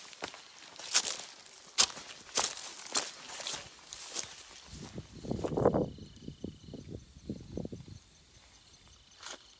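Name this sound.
footsteps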